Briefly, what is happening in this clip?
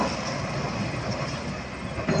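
Kobelco SK200-10 hydraulic excavator's diesel engine running steadily as it works the boom and bucket.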